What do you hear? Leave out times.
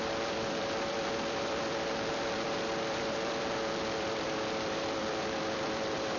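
Ultralight trike's engine and propeller running steadily in flight under heavy wind rush on a camera mounted on the control bar.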